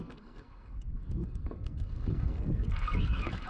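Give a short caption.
Water washing against a kayak hull, with wind rumbling on the action camera's microphone.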